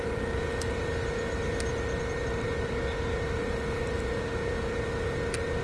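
Steady hum of a hovering DJI drone's motors and propellers, one even tone with fainter overtones above it over a background of noise.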